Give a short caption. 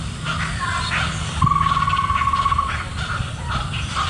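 Birds chirping and chattering in a dense chorus.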